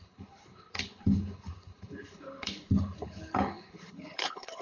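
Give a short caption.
A wooden rolling pin knocking and rolling on a board as puri dough is rolled out, with several sharp knocks.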